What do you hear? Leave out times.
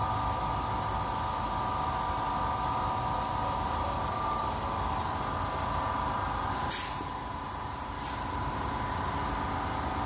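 Freight wagons rumbling past and a DART electric commuter train braking into the platform.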